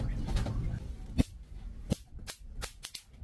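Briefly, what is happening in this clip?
Electric mosquito swatter zapping mosquitoes on its charged grid.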